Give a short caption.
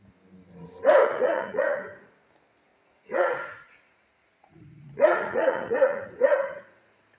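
Dog barking in repeated bouts.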